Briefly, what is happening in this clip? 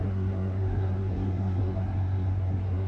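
Single-engine Tecnam light aircraft's piston engine and propeller droning steadily in flight, heard inside the cockpit, with a strong low hum that holds one pitch at constant power.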